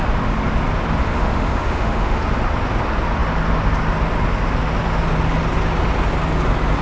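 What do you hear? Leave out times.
Street traffic with a motor vehicle's engine running as a steady low hum, growing gradually louder.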